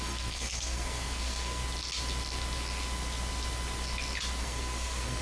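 A few scattered clicks and crinkles from plastic water bottles and drink-mix packets being handled and capped, over a steady low hum.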